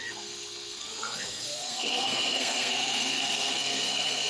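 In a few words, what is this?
lathe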